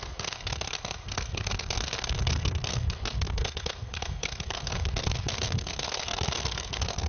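A consumer ground fountain firework burning: a steady hiss of spraying sparks with dense, rapid crackling, over a low rumble that is strongest about two and a half seconds in.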